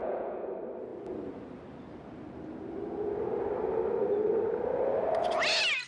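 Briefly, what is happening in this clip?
An eerie, wavering moaning tone in two long slow swells. It ends in a fast rising sweep that cuts off suddenly.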